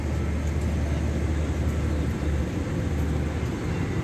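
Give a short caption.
Steady low diesel hum of a passenger train standing at the platform.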